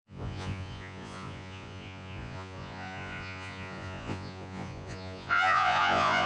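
A turkey gobbling once, a loud call lasting about a second, near the end, with quieter bird calls before it.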